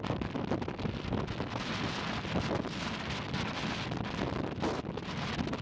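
Wind buffeting the microphone: a loud, uneven rushing noise with gusty low rumbling.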